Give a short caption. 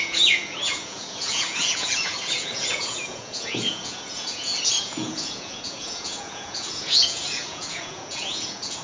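Birds chirping outdoors.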